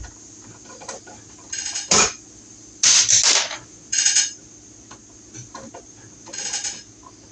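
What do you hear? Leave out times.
Scattered clicks and metallic clinks of a hand tool and copper wire ends being worked at an electrical box, with short scratchy rustles between them and a few sharper knocks.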